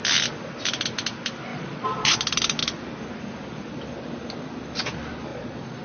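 Metal clicks and clinks from a ratchet and Allen-head socket bit being handled and turned in the hand, with a short run of rapid clicking about two seconds in and a last single click near five seconds.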